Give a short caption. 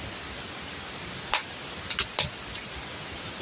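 Small plastic Lego pieces clicking as they are pressed and snapped together by hand: a few sharp snaps.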